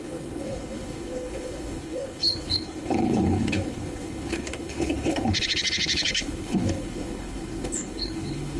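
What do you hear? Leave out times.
Small garden songbirds calling: brief high chirps scattered through.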